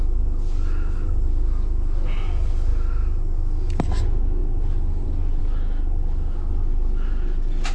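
A steady low rumble fills the steel engine room. Near the end, an angle grinder fitted with a flap wheel starts up, its whine rising quickly into a loud hiss.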